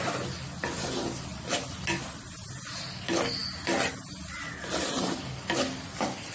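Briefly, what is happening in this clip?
A spatula scraping and knocking against a clay pot while stir-frying mushrooms, onions and green chillies.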